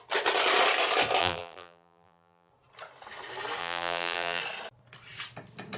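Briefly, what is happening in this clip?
Glass marbles clattering and rattling against the plastic body of a toy garbage truck, in several bursts with short pauses between them.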